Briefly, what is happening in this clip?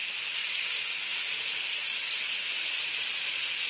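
Marinated fish pieces shallow-frying in a little oil on an iron tawa: a steady sizzle.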